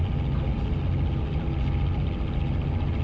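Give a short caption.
Fishing boat's engine running steadily at idle, a constant low drone.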